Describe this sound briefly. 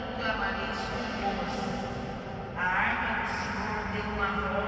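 Slow devotional singing, a voice holding long notes that glide from one to the next, echoing in a large church.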